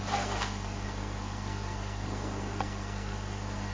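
A knitted leaf being handled against a glass gives a faint rustle about half a second in, then a single sharp click near the end, over a low steady hum.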